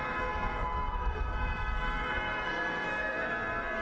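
A long, steady horn blast held for about six seconds, starting and stopping abruptly, over a low rumble.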